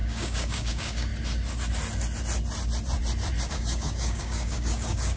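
Rapid back-and-forth rubbing of a small white wad on carpet pile, scrubbing at spilled glue, in quick even strokes over a low steady hum.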